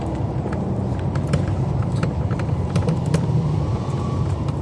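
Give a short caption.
Cummins ISL9 diesel engine of a NABI 40-SFW transit bus running, heard from on board.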